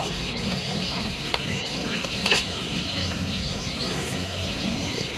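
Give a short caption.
Wild birds chirping and calling in the background over a steady low hum.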